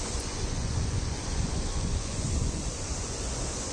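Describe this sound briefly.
Steady rush of shallow river water running over rocks and spilling down a low stone weir.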